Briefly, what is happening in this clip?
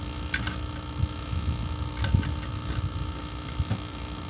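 A steady machine hum.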